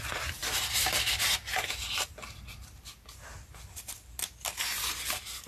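Paper and cardstock rustling and sliding as tags and cards are handled and tucked into a handmade junk journal's paper pocket, with a few light ticks and taps of card against the pages.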